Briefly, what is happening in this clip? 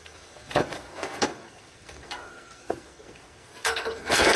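Handling noise as the lead wires of a condenser fan motor are gathered and moved about: scattered clicks and taps.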